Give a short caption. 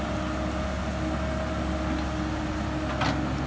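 Caterpillar E110B hydraulic excavator's diesel engine running steadily.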